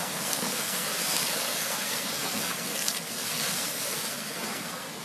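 Grotto Geyser erupting: a steady rush of splashing water and hissing steam.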